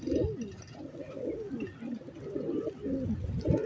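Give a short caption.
A group of pigeons cooing, many low calls overlapping.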